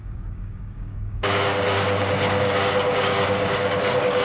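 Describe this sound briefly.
Vertical milling machine cutting a steel spline part: a few clicks of metal being handled, a low motor hum.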